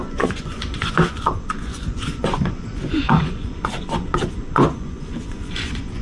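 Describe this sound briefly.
Irregular light taps and knocks of paper cups being set down on a tabletop and small wooden model-kit parts being handled.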